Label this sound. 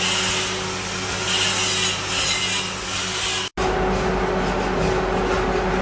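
stone sanding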